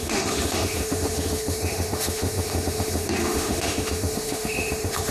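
Steel ladle clinking against a steel bowl and kadhai as sugar syrup is ladled out, about six light clinks spread irregularly over a steady low hum.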